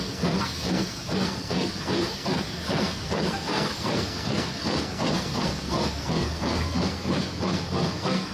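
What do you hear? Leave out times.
BR Standard Class 2MT steam locomotive No. 78022 working a train of coaches away.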